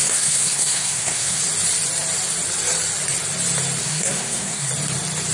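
Onion, tomato and spice masala sizzling in oil in a kadhai while a spatula stirs it, with a few sharp taps of the spatula against the pan, one shortly after the start and one about four seconds in.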